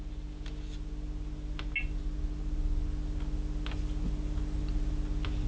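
A single short high beep from a Tektronix 222 portable oscilloscope at switch-on, about one and a half seconds in, over a steady low electrical hum and a few faint clicks. The beep is all the scope does: it is otherwise dead and draws no current.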